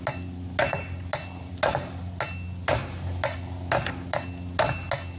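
Hammer blows on a bearing driver, pressing a new wheel bearing into an ATV's front wheel hub on its outer race: sharp metal knocks, about two a second. The pitch of the hits goes from hollow to deep when the bearing bottoms out in the hub.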